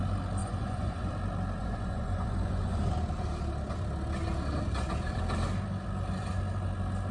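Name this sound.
diesel engine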